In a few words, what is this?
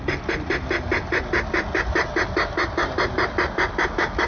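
model train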